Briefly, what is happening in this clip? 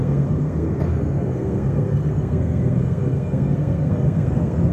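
SNCF Z2N double-deck electric multiple unit Z 20831 (Z 20500 series) running under power. Its traction motors give several whining tones that rise slowly in pitch, one set after another, over a steady rumble as the train gathers speed.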